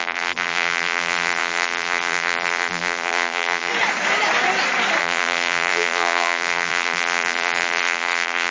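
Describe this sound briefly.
An audience clapping steadily: sustained applause.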